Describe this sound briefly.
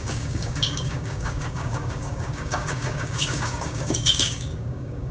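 Footsteps on a dirt-covered shag rug, with scattered bursts of crunching and rustling as debris is trodden in, over a steady low hum.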